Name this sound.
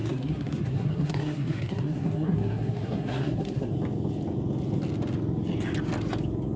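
pouring water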